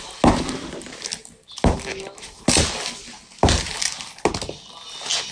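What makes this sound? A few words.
footsteps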